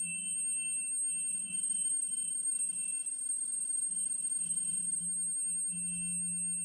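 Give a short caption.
Steady high-pitched whine made of pure tones.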